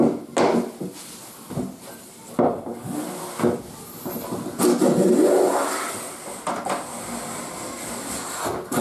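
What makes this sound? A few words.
hand plane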